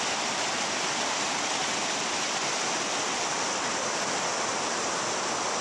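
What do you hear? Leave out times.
Steady rushing of a fast-flowing creek and small waterfall, an even unbroken hiss of moving water.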